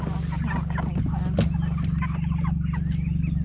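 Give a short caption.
Meat chickens squawking and clucking as they are caught and loaded into plastic poultry crates, with scattered knocks from the crates. A steady low hum runs underneath.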